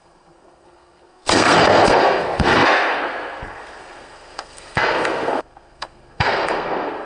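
Black-powder muzzle-loading rifle shots: two loud reports, each trailing off in a long echoing roll, with a sharp crack about a second after the first and a brief, abruptly cut burst between them.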